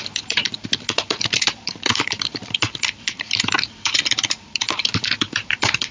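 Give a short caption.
Typing on a computer keyboard: quick, irregular key clicks in short runs, broken by a couple of brief pauses.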